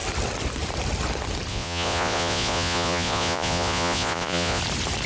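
Rain falling steadily, with sharp individual drops or drips striking a surface, more frequent from about two seconds in.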